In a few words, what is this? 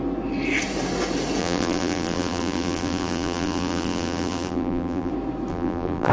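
whipped cream can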